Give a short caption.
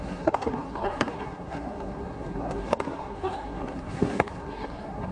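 Tennis rally on a grass court.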